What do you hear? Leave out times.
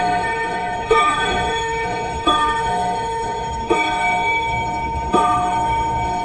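Japanese Seikosha spring-wound wall clock striking on its two nickel-silver gong rods.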